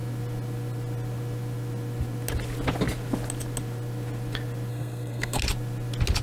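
Computer keyboard and mouse clicks: a few light clicks, then two louder key presses near the end, a Shift and spacebar press, over a faint steady low hum.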